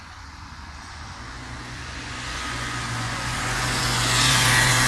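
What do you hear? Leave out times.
A motor vehicle driving past on the street.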